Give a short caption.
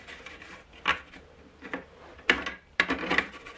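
A toothbrush scrubbing the round metal parts of an old electric cooker, the bristles rasping in stretches of quick strokes with short pauses. There are a few sharp knocks as the metal parts are handled in a plastic tray.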